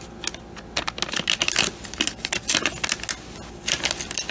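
Foil trading-card pack crinkling and clicking in the fingers as it is handled and turned over, in scattered short crackles that become more frequent about a second in.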